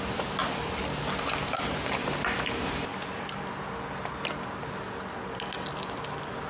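Someone eating: chewing, with a few sharp clicks of utensils against dishes, the loudest about one and a half seconds in.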